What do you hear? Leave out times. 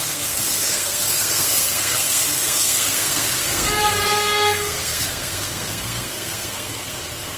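Grated carrots cooking down in a wide pan, a steady sizzling hiss as they are stirred with a wooden spoon.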